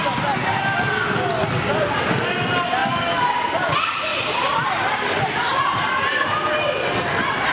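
A basketball is dribbled on a hardwood gym floor, its bounces coming through a steady din of players and spectators shouting and talking.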